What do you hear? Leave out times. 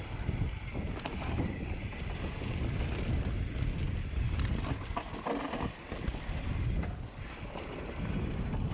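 Mountain bike rolling fast down a dirt trail: wind rumbling over the action-camera microphone, with tyre noise on the dirt and scattered knocks and rattles from the bike over bumps.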